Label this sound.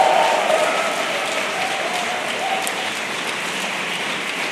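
applause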